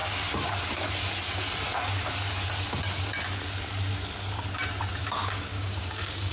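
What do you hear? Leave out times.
Masala sizzling and frying in a kadai while a spatula stirs it, with scattered clicks and knocks of the spatula against the pan.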